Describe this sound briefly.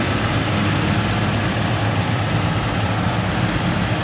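LiuGong 4180D motor grader's diesel engine running steadily under load as the grader pushes red soil with its blade.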